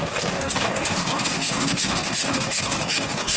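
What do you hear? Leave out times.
7 horsepower Economy single-cylinder hit-and-miss engine running, with a fast, even clatter of strokes.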